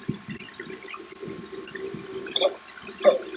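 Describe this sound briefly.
Chewing and wet mouth noises of people eating fried chicken cutlets and fish fingers by hand, with many small scattered clicks and crunches over a steady low hum.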